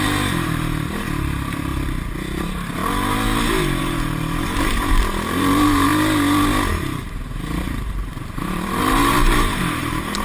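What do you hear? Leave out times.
Dirt bike engine revving up and down as the bike is ridden over rough trail, its pitch repeatedly rising and falling, with rushing noise and rattling from the ride.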